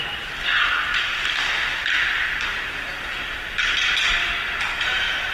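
Ice hockey play echoing in an indoor rink: skate blades scraping on the ice in repeated hissing strokes, with a few sharp clacks, the loudest a little over one and a half seconds in.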